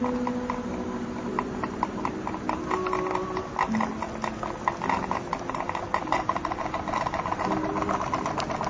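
Model steam engine after Henri Giffard's 1852 airship engine (10 mm bore, 20 mm stroke), fed by an alcohol-fired copper boiler, running and turning its large propeller, with a rapid, even ticking. Held tones shift pitch every second or so underneath.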